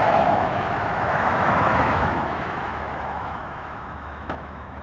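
Traxxas E-Maxx electric RC monster truck's motors and drivetrain whirring as it crawls over rocks. The whirring is loudest at the start and fades away, with a sharp click near the end.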